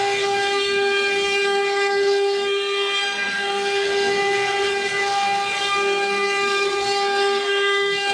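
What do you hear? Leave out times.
Spindles of a twelve-spindle cylinder-engraving CNC router running, a steady high whine with overtones, holding one pitch throughout, with a faint hiss that comes and goes over it.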